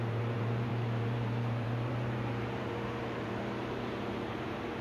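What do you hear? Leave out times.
Paint spray booth ventilation fans running: a steady rush of air with a strong low hum and a few faint steady tones above it.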